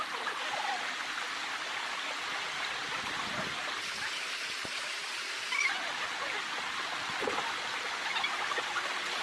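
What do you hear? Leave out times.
Shallow river water running steadily over rocks, with a few brief small splashes.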